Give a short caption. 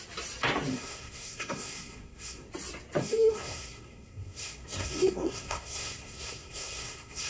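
Paintbrush bristles swishing over a wooden cabinet face frame in a run of short, uneven strokes, brushing paint into the corners.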